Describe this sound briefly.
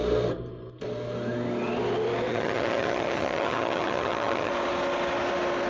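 Grain bin aeration fan starting up as power reaches it: a sudden loud surge.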